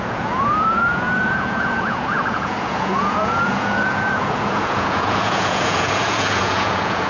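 Emergency vehicle siren sounding twice, each time rising in pitch and then holding, over steady road traffic. Near the end, traffic noise swells as a vehicle passes.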